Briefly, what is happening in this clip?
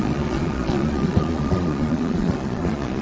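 Comeng electric suburban train rolling slowly past along the platform, a steady rumble and hum with occasional wheel clicks over rail joints, fading as the last car goes by. After a sudden cut the sound drops to quieter station ambience with a brief high pitched tone.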